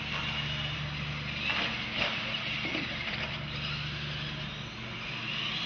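Electric motors and gearboxes of radio-controlled monster trucks whining as they race across a concrete floor, the whine rising and falling with the throttle. A couple of knocks about one and a half seconds in, as the trucks bounce over the ramps.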